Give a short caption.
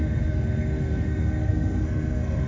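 Boeing 737-800's CFM56-7B turbofan engines heard inside the cabin from a window seat over the wing during the climb after takeoff. It is a loud, steady drone with a low rumble and a constant high whine.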